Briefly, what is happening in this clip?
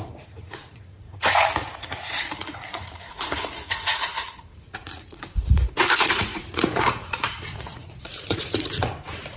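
Crinkling and rustling of plastic packaging and the clicks of small plastic cases being opened as sequins and glitter are tipped out, in short irregular bursts.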